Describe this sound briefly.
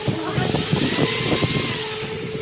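Handheld electric drill running, its bit boring into a small wooden dowel.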